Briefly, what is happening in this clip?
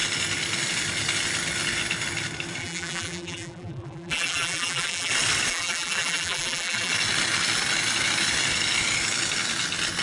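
Clockwork mechanism of a tin wind-up pig toy whirring and rattling as it walks.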